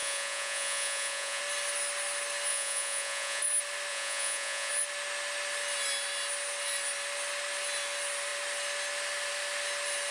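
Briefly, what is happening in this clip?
Dremel rotary tool running with a steady whine, its abrasive cut-off wheel grinding a steel scratch stock cutter blade to shape.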